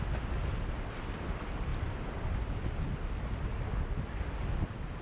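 Whitewater rapids rushing around an inflatable raft, with wind buffeting the action camera's microphone in a steady low rumble.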